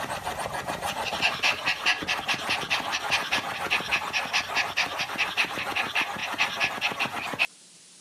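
Small white dog panting fast, about five breaths a second, cutting off suddenly near the end.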